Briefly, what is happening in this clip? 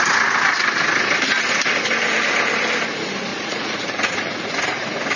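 Scrapyard grapple machine running: a steady engine-and-hydraulic noise with a lot of hiss and some rattling.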